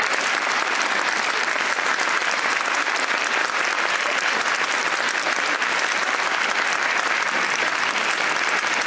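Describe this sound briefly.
Large stadium crowd applauding steadily, a dense, even clapping.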